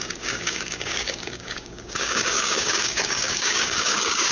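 Plastic bubble-wrap pouch and white tissue paper crinkling as they are handled and pulled open to unwrap a bangle bracelet. It is fainter at first, then louder and busier from about halfway through.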